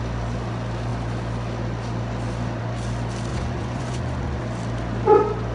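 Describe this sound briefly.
Steady low hum of a room air conditioner.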